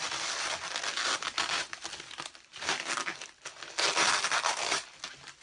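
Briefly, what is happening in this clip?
Sticky bubble wrap being peeled apart and crumpled.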